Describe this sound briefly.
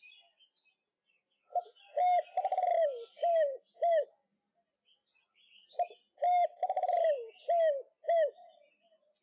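Malaysian-strain spotted dove, 5.5 months old, cooing in the thúc gù style.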